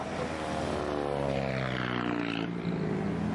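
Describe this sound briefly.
Performance cars accelerating hard away one after another, each engine revving up steeply in pitch as it pulls off.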